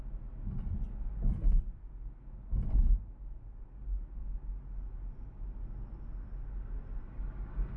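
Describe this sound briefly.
Car driving at highway speed, heard from inside the cabin: a steady low rumble of tyre and engine noise.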